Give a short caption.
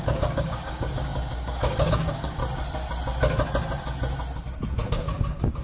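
Gas torch hissing steadily as it heats the glow head of a Lanz-type single-cylinder hot-bulb engine.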